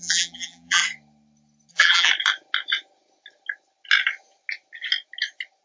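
Small plastic clicks and taps as the Nuki smart lock's drive module, with its gears and circuit board, is handled and fitted into the black plastic housing. A quick cluster of clicks about two seconds in is the loudest, with scattered lighter ticks before and after.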